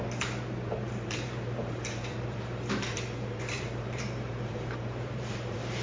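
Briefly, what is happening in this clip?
Knife slicing and scraping through a large raw fish on a wooden board, a series of short rasping strokes.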